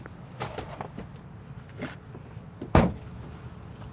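Small rustles and knocks as a kit bag is set into a car trunk, then one solid thud about three seconds in as the Kia Optima's trunk lid is shut.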